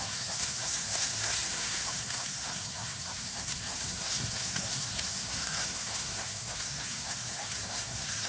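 Dog sulky rolling along a dirt road behind a trotting Great Dane: a steady low rumble with many small scattered ticks and crunches.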